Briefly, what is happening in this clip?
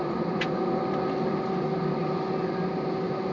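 Cabin noise of an Airbus A320 taxiing: the engines running at taxi power give a steady hum with a few steady whining tones.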